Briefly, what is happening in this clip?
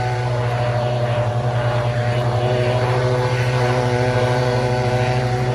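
Echo PB-8010 backpack leaf blower's two-stroke engine running at high throttle, blowing off a wet driveway.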